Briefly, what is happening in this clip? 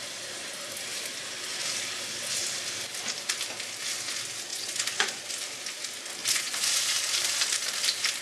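Meat-stuffed shiitake mushroom caps sizzling in a frying pan, the sizzle building as they are set in one by one.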